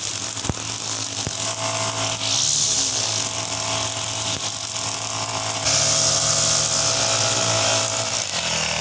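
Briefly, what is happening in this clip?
Backpack brush cutter's small engine running hard while its blade cuts through tall grass.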